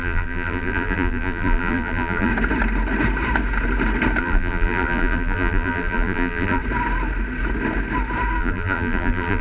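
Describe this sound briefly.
Dirt-track race car's engine running steadily under the driver, heard from inside the cockpit, with no sharp revving or impacts.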